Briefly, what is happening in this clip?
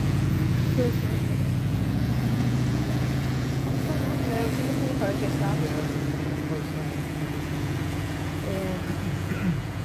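Road traffic crossing the tracks on a wet road: car and pickup engines with tyre hiss on the wet pavement, swelling and fading as vehicles pass.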